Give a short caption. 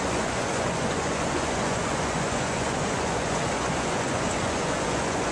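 Rushing mountain creek: a steady rush of whitewater tumbling over rocks.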